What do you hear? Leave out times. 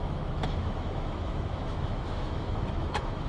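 Car engine idling steadily.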